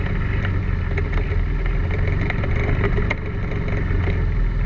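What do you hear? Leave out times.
ATV engine running under load on a rough dirt trail, its level rising and falling with the throttle, with occasional sharp knocks from the bumps.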